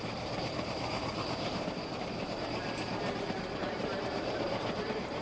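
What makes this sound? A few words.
train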